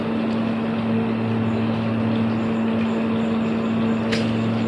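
Steady low mechanical hum, like a motor or engine running without change, with one short sharp click about four seconds in.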